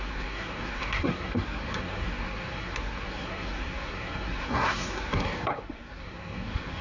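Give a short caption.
Handling noise from a shrink-wrapped bamboo cutting board: a few light clicks and a short rustle of plastic wrap.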